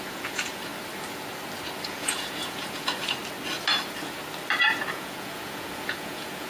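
Steel knife and carving fork clinking against a china plate a few times while slicing a braised calf tongue, the sharpest clink about three and a half seconds in. A steady low hum runs underneath.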